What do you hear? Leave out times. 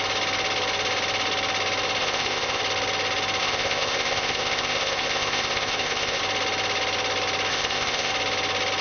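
Steady mechanical running noise with a low hum, hiss and a constant high whine, unchanging throughout.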